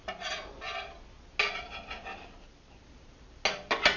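Metal spatula scraping and clinking against a stovetop griddle as grilled cheese sandwiches are turned, in three short bouts, the last and loudest near the end.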